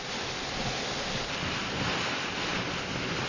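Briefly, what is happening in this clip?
Hurricane-force wind and rain, a loud, steady rushing noise, with the wind buffeting the microphone.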